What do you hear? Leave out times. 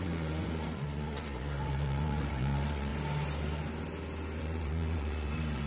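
Kubota MU4501 tractor's four-cylinder diesel engine running steadily under load while pulling a plough.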